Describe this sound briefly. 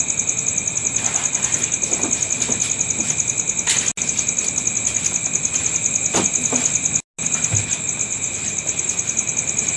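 Insects trilling steadily: a high, fast-pulsing chirr at several pitches at once.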